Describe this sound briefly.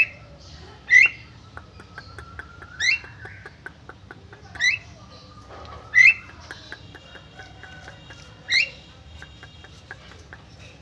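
Javan myna calling over and over.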